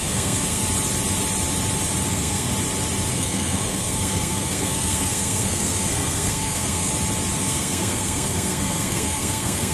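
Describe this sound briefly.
Steady drone of running machinery: a low hum with a thin, constant whine above it, unchanging throughout.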